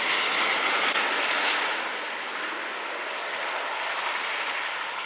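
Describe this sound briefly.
De Havilland Canada Dash 8 Q400 turboprop airliner flying past on final approach.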